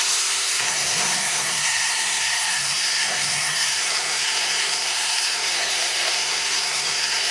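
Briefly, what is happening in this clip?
Dongcheng DJC30 900 W magnetic drill running with a 30 mm carbide annular cutter in steel.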